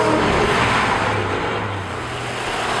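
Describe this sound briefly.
2007 Corvette Z06's LS7 V8 through long-tube headers, an X-pipe and a Corsa Sport cat-back exhaust, accelerating hard through the gears. The pitch climbs, drops at each upshift, and climbs again several times.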